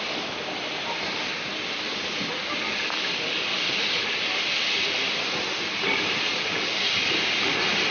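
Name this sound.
steam locomotive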